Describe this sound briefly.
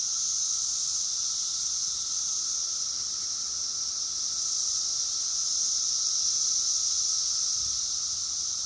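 Dense chorus of Brood X periodical cicadas.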